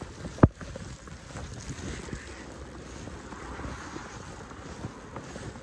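Strong wind buffeting the microphone with a low rumble, over soft crunching footsteps in fresh snow. A single sharp thump sounds just over half a second in.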